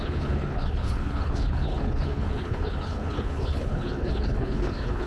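Small birds chirping repeatedly, many short high chirps, over a low steady rumble.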